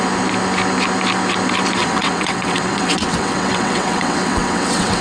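Small precision screwdriver undoing the tiny case screws of a cassette Walkman: scattered light clicks and ticks of the blade and screws against the casing, with one louder click about three seconds in.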